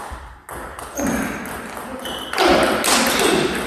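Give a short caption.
Table tennis rallies: the ball clicking sharply off the bats and bouncing on the table in quick runs of hits, a few rallies in turn.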